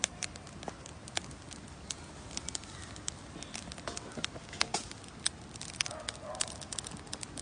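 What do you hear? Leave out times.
Wood fire of sticks and logs crackling.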